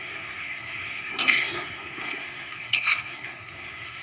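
Milky curry gravy simmering in a steel kadai with a faint steady bubbling hiss, and a metal spatula scraping through it against the pan twice, about one and a half seconds in and again about three seconds in.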